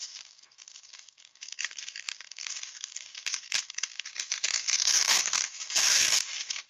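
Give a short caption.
Bubble wrap crinkling and crackling as it is cut open with a knife and pulled off a package.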